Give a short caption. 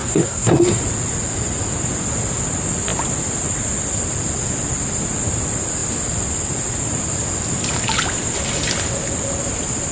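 Insects shrilling in one steady high-pitched drone. A few scattered clicks.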